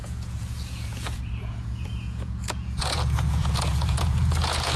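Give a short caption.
A coil of black polyethylene well pipe being handled and cut loose: plastic and tape crackling and tearing.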